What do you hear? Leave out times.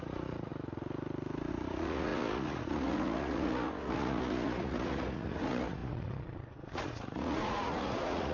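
KTM 450 four-stroke single-cylinder dirt bike engine, revving up and falling off over and over as it is ridden over rough ground, with wind noise over the helmet mic.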